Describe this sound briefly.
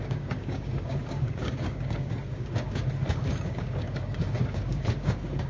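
Miniature park train heard from aboard an open passenger car: a steady low engine drone with frequent sharp clicks and clatter from the wheels on the track.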